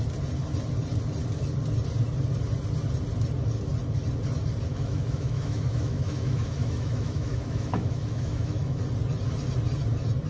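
Gas burner running steadily under a wok, a low roar, with beaten egg sizzling as it is poured in and stirred. One light tap of the metal spatula on the wok about seven and a half seconds in.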